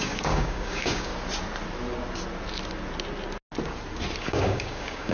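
A few scattered knocks and footfalls on a hard floor in a small, bare room, as someone walks through a doorway, with a low room hiss between them. The sound cuts out completely for a moment a little past the middle.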